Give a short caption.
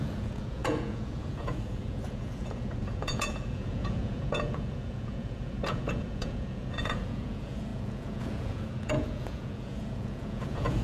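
Irregular metal clinks and knocks from hand tools on a forklift's wheel hub lug nuts, about a dozen strikes, some ringing briefly.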